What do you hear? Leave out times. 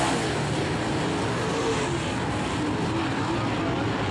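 Dirt-track race cars running laps at racing speed, their engines a continuous loud drone that wavers in pitch and swells several times as the cars come past.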